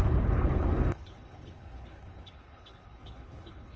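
Loud road and engine rumble of a car at highway speed, heard from inside the car, cutting off sharply about a second in. After it comes a much quieter low hum with faint, evenly spaced high chirps, about two or three a second.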